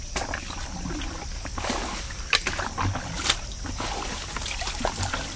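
Shallow muddy water splashing and sloshing as bare feet wade and hands grope through it, in irregular small splashes with a couple of sharper ones near the middle.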